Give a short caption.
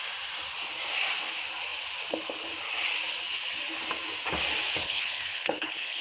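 Goat meat, browned onions and ginger-garlic paste sizzling in hot oil in a pot while a spoon stirs them, the sizzle swelling with each turn of the mixture. Occasional sharp clicks of the spoon against the pot. This is the bhuna stage, frying the masala with the meat.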